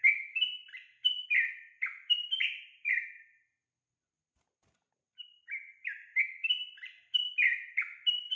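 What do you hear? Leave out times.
Female yellow-vented bulbul singing.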